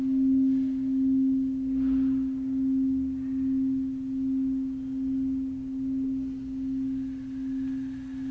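A singing bowl sustaining one steady, even tone, with a fainter pulsing overtone above it that fades out about one and a half seconds in.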